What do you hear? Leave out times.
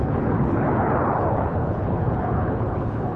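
Jet engines of an Airbus A330-223 airliner running, its two Pratt & Whitney PW4000-series turbofans giving a steady rough noise with a few held hum tones, the noise swelling and fading several times.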